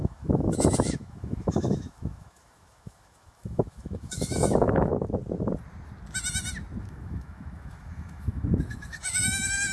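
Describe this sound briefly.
Kinder goat kids bleating.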